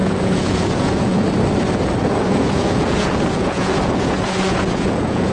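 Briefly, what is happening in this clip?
DJI F450 quadcopter's motors and propellers whirring steadily, heard from on board, with a hissing rush of wind over the microphone.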